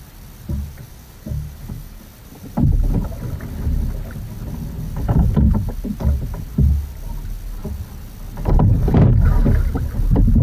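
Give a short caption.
Edon TS515 rowing shell being sculled.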